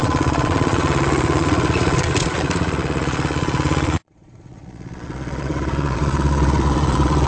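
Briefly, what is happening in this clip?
Portable bandsaw mill running: its engine drones steadily as the band blade cuts through a black walnut log.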